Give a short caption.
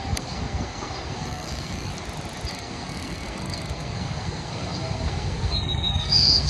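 Outdoor ambience: a low wind rumble on the microphone, with faint, short, high chirps scattered throughout.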